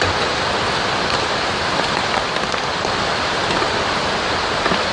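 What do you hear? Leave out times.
Steady light rain, a drizzle, with drops ticking all through it. A few louder sharp knocks come from cookware being handled.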